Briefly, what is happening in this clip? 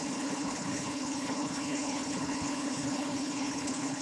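A steady machine hum, loud and unchanging, with a fast even pulse in its low tone.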